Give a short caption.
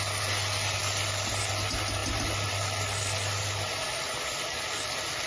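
Green beans, onion and tomato sizzling as they stew in a pot.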